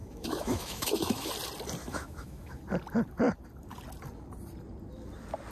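Hooked fish thrashing and splashing at the water's surface on a lure line. Three short, loud, high yelps come close together about three seconds in.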